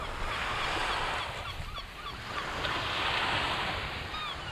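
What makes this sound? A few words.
ocean waves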